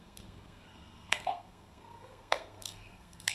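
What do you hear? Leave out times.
Small sharp clicks and taps of hard plastic from a child handling a toy stethoscope, coming in short clusters with quiet spells between.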